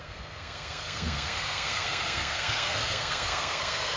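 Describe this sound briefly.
A rotating firework wheel, its fountains driven round by black-powder drivers, hissing steadily.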